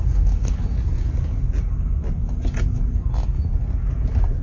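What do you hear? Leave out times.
BMW X5 E53's engine idling, heard as a steady low rumble inside the cabin, with a few scattered light clicks and knocks.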